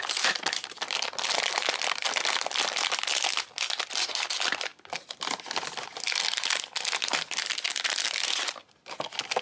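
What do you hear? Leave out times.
Toy packaging being opened by hand: a printed lid peeled and torn off a pink plastic tray, crinkling and tearing in long stretches.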